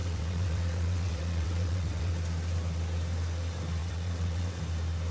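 Amusement-park family train running along, its engine giving a steady low drone.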